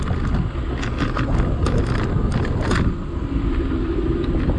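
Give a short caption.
Riding noise picked up by an action camera on a moving vehicle: a steady low rumble of wind and road, a wavering whine, and many small rattles and knocks over bumps.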